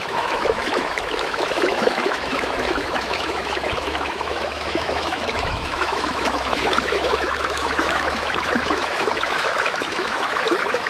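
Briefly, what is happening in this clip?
Steady rush of a river's current flowing over a pebble bottom.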